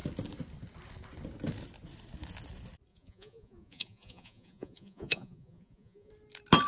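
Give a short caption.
Wood fire crackling and hissing in a grill.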